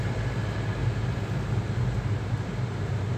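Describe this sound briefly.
Steady low road and engine rumble of a moving car, heard from inside the cabin.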